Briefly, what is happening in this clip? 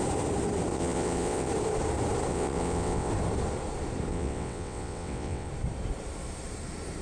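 A Keisei Line electric commuter train pulling out of the station.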